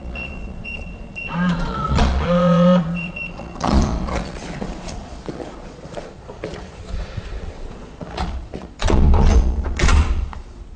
Sound effects > Other mechanisms, engines, machines
BEEPTimer bomb timer beep MPA FCS2
timer sound beep
bomb, sound, timer